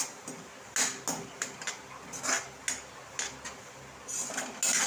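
Metal spoon scraping and clinking against a metal kadai while stirring a thick masala paste: irregular scrapes and taps, a few a second, the sharpest about a second in and near the end.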